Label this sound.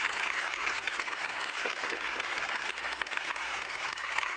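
audience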